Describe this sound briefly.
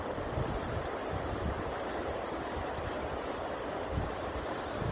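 Waterfall: a dense, steady rush of falling water, with an uneven low rumble underneath.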